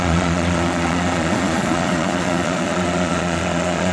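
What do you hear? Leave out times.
Land Rover engines working hard in first gear low range, pulling against a tractor's drawbar load, with the wheels spinning in loose sand at the limit of traction. The engine note holds steady.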